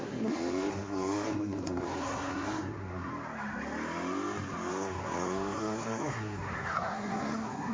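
BMW E30 drift car's engine revving up and falling back again and again as it slides through donuts, with its rear tyres squealing and smoking.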